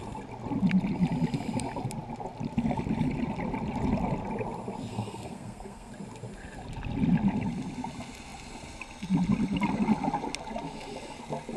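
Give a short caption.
Scuba diver's regulator heard underwater.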